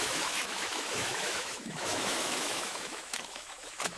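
Heavy splashing and churning water as Nile crocodiles twist and spin in the shallows while tearing apart a wildebeest carcass. The splashing eases in the last second or so, with a few sharp slaps.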